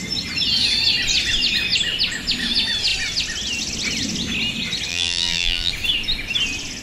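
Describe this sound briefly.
Woodland birdsong: several small birds chirping and whistling over one another.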